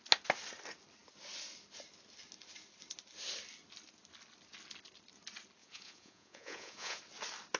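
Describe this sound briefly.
Wooden chopsticks stirring raw egg through chopped flowers in a stainless steel bowl: a moist, crinkly rustling and squishing with irregular sharp clicks of the chopsticks against the metal bowl.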